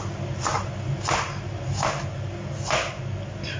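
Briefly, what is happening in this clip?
Kitchen knife chopping an onion on a cutting board.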